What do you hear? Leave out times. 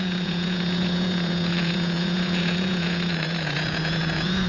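Electric motors and propellers of an X550 quadcopter humming steadily in flight, with a thin high whine above.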